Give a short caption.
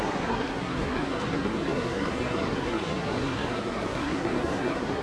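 Black Sea surf washing steadily onto a pebble beach.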